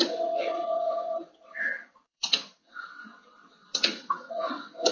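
Computer mouse button clicks, about four sharp single clicks spread a second or more apart, as drop-down menus are picked. A faint low voice is heard between the clicks.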